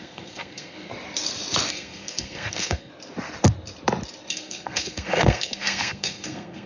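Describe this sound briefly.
Small plastic toy clattering and skittering across a hard stone floor as a kitten bats and chases it, with scratchy scuffles of paws and claws.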